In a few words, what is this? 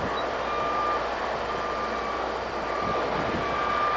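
backup alarm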